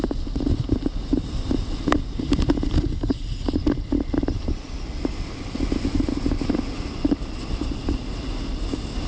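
Natural-track luge (rodel) sliding fast down a packed-snow track: a steady rumbling scrape of the runners, with frequent knocks and rattles as the sled bumps along.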